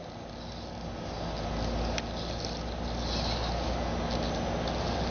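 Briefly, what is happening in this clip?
Axial RC rock crawler's electric motor and geared drivetrain whirring steadily at crawling speed as it climbs over rocks.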